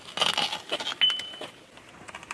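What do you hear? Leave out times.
A run of separate crushing events under a car tyre, mostly sharp cracking, snapping and crunching with short quieter gaps between them.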